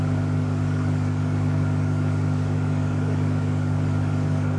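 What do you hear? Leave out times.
Steady electrical hum made of several fixed low tones over a faint hiss, typical of aquarium equipment such as a running pump.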